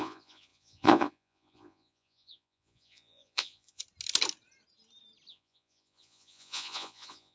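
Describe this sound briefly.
Dry sticks cracking and rustling as firewood is pulled from a brush woodpile.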